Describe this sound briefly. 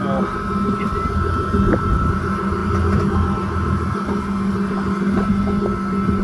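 Nissan Laurel C33's RB20DET straight-six idling steadily as the car creeps slowly.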